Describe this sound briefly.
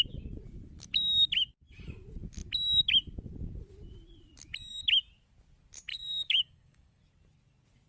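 Caged prenjak calling, a loud, sharp, repeated chirp.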